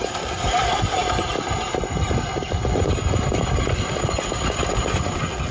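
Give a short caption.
Radio-controlled rock crawler clambering over rock.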